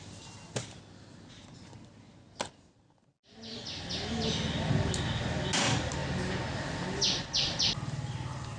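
Handling noise from a small homemade model generator box and its wheeled trailer: light clicks and knocks, with one sharp click about five and a half seconds in. A low steady hum and a few short high chirps sit behind it.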